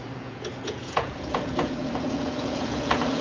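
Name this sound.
electric fan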